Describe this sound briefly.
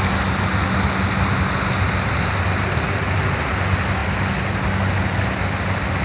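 Steady splashing hiss of pond fountain spray falling onto the water, with a faint low hum underneath.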